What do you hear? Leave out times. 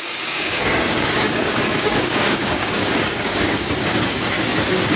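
Handheld electric power tool cutting along the edge of a warped wooden slat to trim off its bulge, running with a steady high whine.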